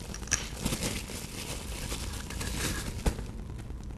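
Plastic bubble wrap crinkling and rustling as a small package is handled and unwrapped by hand, with a couple of light clicks.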